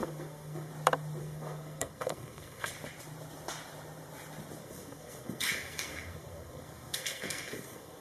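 Scattered light taps and scrapes of a kitten's paws and a toy mouse skittering on a tiled floor, with one sharper click about a second in.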